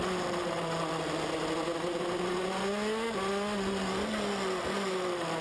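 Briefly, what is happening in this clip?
A 125 cc two-stroke KZ2 shifter kart engine at racing speed, heard on board. Its pitch rises and falls again and again as the kart accelerates along the straights and slows into the corners.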